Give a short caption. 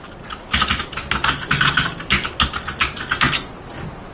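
Typing on a computer keyboard.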